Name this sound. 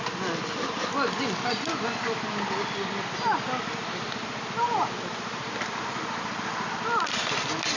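ambience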